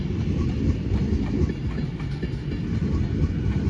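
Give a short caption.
Avanti West Coast passenger train passing through the station, a steady loud rolling noise of its wheels on the rails.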